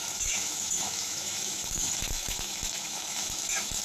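Sliced onions, green chillies, peanuts and curry leaves sizzling in oil in a kadhai over a high flame, with a steady hiss. A spatula stirs them, knocking and scraping against the pan in a quick run of strokes, thickest about two seconds in.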